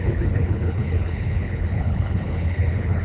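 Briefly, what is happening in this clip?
Two-level Amtrak California passenger cars rolling past close by: a steady rumble of steel wheels on the rails, heaviest in the low end.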